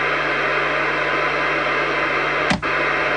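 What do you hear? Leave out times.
Steady hiss from a Fidelity 3000 FM CB base station's speaker, receiving channel 19 on the aerial with no station coming through.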